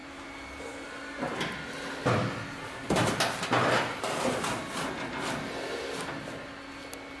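Knocks and short scrapes of a racing fuel cell being set down and shifted into place in the bare metal rear of a car body. The loudest knock comes a little past two seconds in, followed by a cluster of scraping knocks. A steady hum runs behind.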